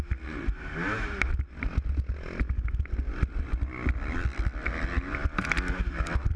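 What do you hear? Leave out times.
Motocross bike engine heard from on board, its revs rising and falling again and again as it is ridden hard around the dirt track, with heavy wind rumble on the microphone.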